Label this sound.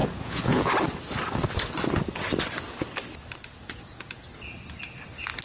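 wood stove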